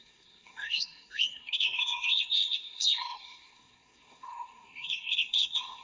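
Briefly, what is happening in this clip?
Oriental magpie-robin singing.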